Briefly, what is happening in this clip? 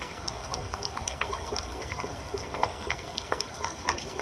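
Red fox eating raw egg from an enamel bowl: faint, irregular small clicks of lapping and licking.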